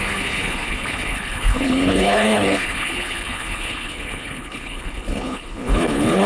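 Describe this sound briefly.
KTM 150 SX two-stroke single-cylinder dirt bike engine, heard from an on-board camera. It revs up through the gears again and again, its pitch climbing on each pull and dropping at each shift, over a steady rush of wind on the microphone.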